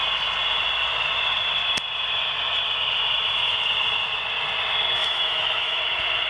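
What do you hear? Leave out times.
HO scale Southern Pacific diesel model locomotive and its train running along the layout track: a steady, tinny, hissy running noise with no bass.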